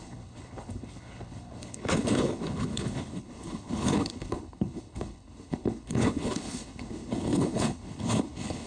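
The tape seal of a cardboard hat box being cut and torn open: a run of irregular rustles with several sharp rips and scrapes.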